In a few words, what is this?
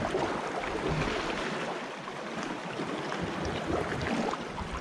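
sea waves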